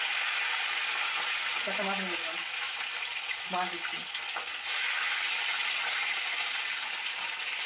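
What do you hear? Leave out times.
Fish frying in hot mustard oil in an iron wok.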